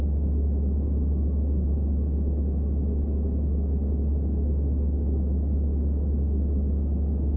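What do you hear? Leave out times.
Steady in-flight cabin noise of an Airbus A320-216 heard from a window seat over the wing: the CFM56 engines and the airflow make an even, deep rumble, with a faint steady high whine on top.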